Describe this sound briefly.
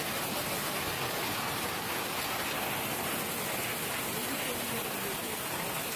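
Hailstorm: hail and heavy rain falling steadily on a street and the surfaces around it, an unbroken dense pelting.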